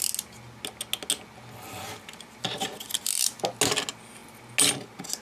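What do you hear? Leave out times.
A snap-off craft knife cutting paper along a metal ruler on a cutting mat: several short scrapes and clicks.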